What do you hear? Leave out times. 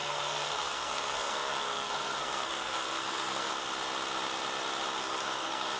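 Corded drill boring into a concrete floor with a masonry bit, drilling anchor holes.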